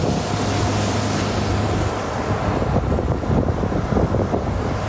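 Wind buffeting the microphone on a small boat moving across a lake, a steady low drone under it, the buffeting heaviest in the middle.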